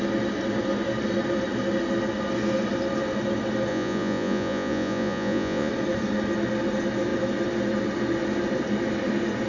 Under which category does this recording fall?
Sound effects > Objects / House appliances